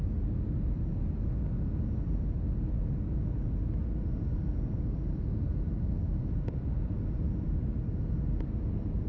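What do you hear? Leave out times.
Steady cabin noise of a jet airliner with wing-mounted turbofan engines, heard from a window seat as the plane descends on approach. A deep, even rumble carries a faint steady hum throughout.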